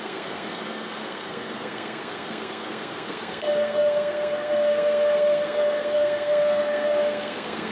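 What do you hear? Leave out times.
Barcelona Metro Line 10 car at a station stop. The car hums steadily.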